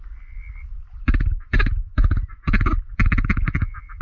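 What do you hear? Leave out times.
Duck call blown by a hunter.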